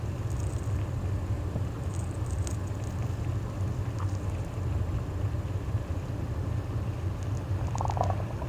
Lithuania, Nemeiksciai, the dam
another eksperimental recording of the dam: conventional microphones, hydrophone and contact mic on the ant nest - all recorded at the same time and mixed together